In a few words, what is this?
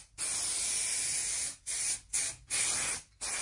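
sanding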